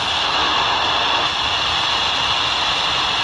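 Steady hiss and static from a Tecsun R9012 portable shortwave receiver's speaker, tuned to an 80-metre amateur AM frequency during a pause in the received operator's speech.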